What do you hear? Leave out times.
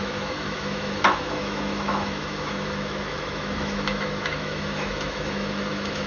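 A steady low electrical hum.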